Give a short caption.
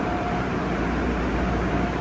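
Sonny's friction car wash tunnel running: a steady wash of water spray, spinning brushes and motors, with a steady mid-pitched hum.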